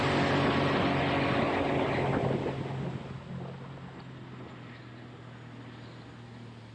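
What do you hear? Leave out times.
Jet boat's 250 hp outboard running at speed.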